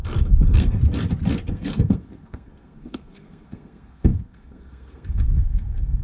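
Hand socket ratchet clicking in a quick run, about four clicks a second for two seconds, as a stiff bolt in the car's underbody is worked back and forth; then it stops, with a single knock about four seconds in.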